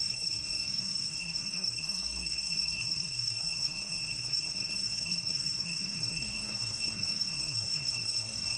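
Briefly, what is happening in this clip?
Steady, loud insect chorus droning at two high pitches over a low rumble.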